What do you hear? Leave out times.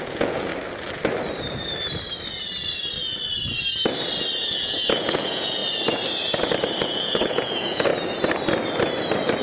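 Fireworks display: a rapid stream of sharp bangs and crackling.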